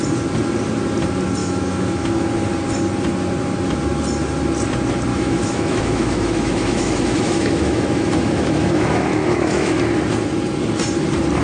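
Steady low rumble with a faint hum above it, like a motor running, and faint high ticks every second or so; it swells briefly about eight and a half to nine and a half seconds in.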